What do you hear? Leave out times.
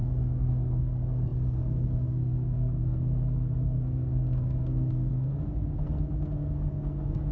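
Car interior noise while driving on a highway: a steady low engine hum with tyre and road rumble.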